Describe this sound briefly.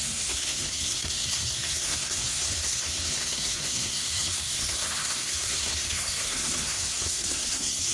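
Small electric gear motors of a miniature tracked robot chassis running, with the plastic link tracks rattling over the drive wheels. The drive stops and starts again several times.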